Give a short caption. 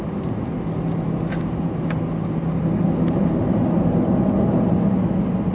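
Cabin noise of an Airbus A321 taxiing: the engines running at low taxi power make a steady hum with a low drone over a constant rushing noise.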